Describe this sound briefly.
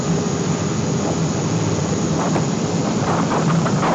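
Seine skiff's engine running hard and steady under load as the boat pulls against a tow rope made fast to a piling, with its wash churning the water astern.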